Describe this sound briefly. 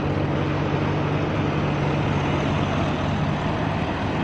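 John Deere 5075E tractor's diesel engine running at steady speed under load while it works a rotary tiller through the soil.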